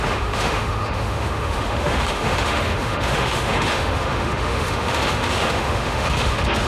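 Vintage Sóller electric tram and its wooden trailer cars rumbling past on steel rails, with a few sharp clacks about six seconds in.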